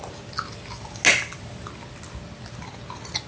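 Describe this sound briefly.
Chow Chow chewing raw carrot: quiet, irregular crunches and clicks of teeth, with a few sharper crunches.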